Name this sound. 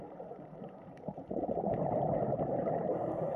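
water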